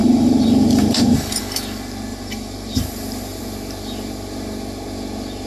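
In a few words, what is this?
hum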